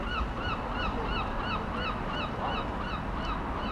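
A bird calling over and over in an evenly spaced series of short arched notes, about three a second, the calls thinning out near the end.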